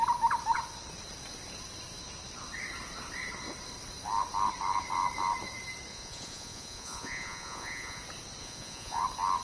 Lane 水上, 桃米里, Puli Township - Birdsong
early morning, Faced with bamboo, Birdsong
Zoom H2n Spatial audio
Puli Township, 水上巷